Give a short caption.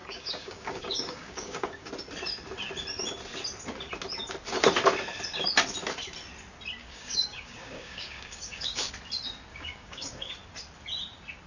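Clinks, knocks and rattles of sheet-metal parts being handled while an old window air conditioner is stripped by hand for scrap, with birds chirping throughout.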